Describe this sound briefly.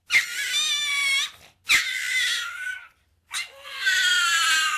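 Dogs barking and growling.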